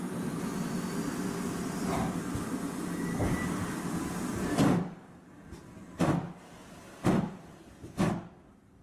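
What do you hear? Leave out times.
GWR 'Modified Hall' 4-6-0 No. 6989 Wightwick Hall, a two-cylinder steam locomotive, starting a train.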